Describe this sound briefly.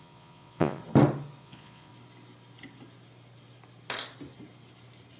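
Hands handling small metal parts on a stainless-steel robot chassis: scattered knocks and clinks.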